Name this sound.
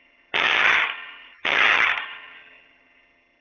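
rifle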